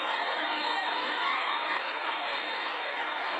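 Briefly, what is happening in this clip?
Aircraft engine noise.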